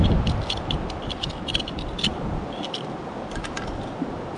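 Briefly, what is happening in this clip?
Metal knife blade scraping and clicking against rock, worked down into a narrow crevice to pry out a coin; a run of short, irregular scrapes and ticks.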